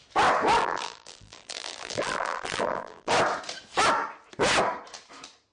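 German shepherd barking loudly: a series of about eight barks, each half a second to a second apart, fading off near the end.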